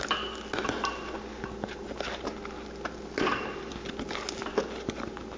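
Outsole of a work boot being pulled off the welt with pincers, the sole stitches and glue giving way: faint tearing and crackling with a few sharp snaps, the loudest about three seconds in.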